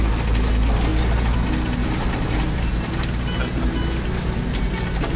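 Car driving on a rough dirt road, heard from inside the cabin: a steady low rumble of engine and tyres, with a few short rattles and knocks from bumps.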